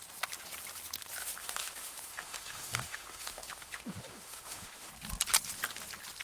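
Macaques foraging at close range: scattered small clicks and crackles, with a few short low sounds that fall in pitch near the middle and again near the end.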